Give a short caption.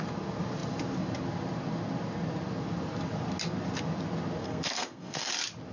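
Cordless impact wrench (Milwaukee M18 Fuel 2763-20) hammering in six short bursts.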